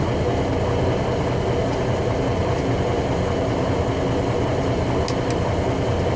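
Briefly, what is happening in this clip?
Volvo semi truck's diesel engine idling steadily at low idle, about 600 rpm, heard from inside the cab, with a few faint clicks scattered through it.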